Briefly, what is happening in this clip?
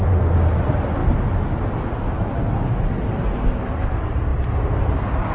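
Street traffic noise.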